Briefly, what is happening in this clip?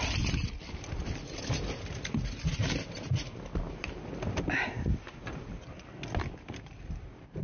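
Handling sounds of someone getting into a minivan's driver seat: a run of clicks, knocks and rustles, with keys jangling and the door and fittings being handled.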